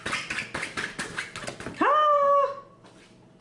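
Cards being shuffled and handled, a quick run of clicks and rustles, followed about one and a half seconds in by a short, high, held whine lasting under a second.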